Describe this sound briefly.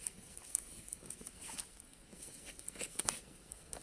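Small wood campfire crackling faintly.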